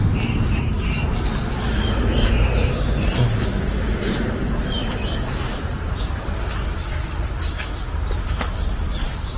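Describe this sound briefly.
Outdoor ambience: a steady high-pitched insect drone with scattered short bird chirps over a low rumble.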